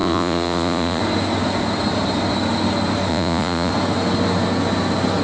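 Diesel engine of a loaded Hino 500 cargo truck running with a steady low drone as the truck drives past close by.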